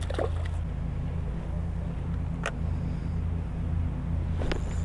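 Spinning rod and reel being handled: a few light clicks, and a sharper click about four and a half seconds in, over a steady low rumble.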